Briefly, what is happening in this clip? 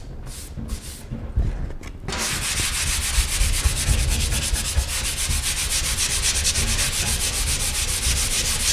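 Hand sanding of guide-coated primer on a car body panel with a loose sheet of sandpaper, in quick back-and-forth strokes.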